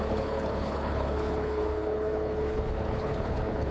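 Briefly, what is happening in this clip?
Caterpillar C7 diesel engine of a Ford F750 bucket truck running steadily while it drives the hydraulics of the raised aerial boom.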